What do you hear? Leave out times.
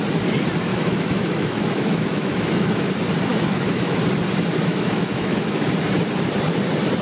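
Steady, loud cabin noise of a Bell LongRanger helicopter in flight: its turboshaft engine and rotors running without letting up.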